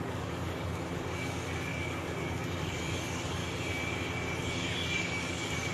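A steady whooshing hum with a thin high whine that grows a little stronger about one and a half seconds in, like a fan or burner running in a kitchen.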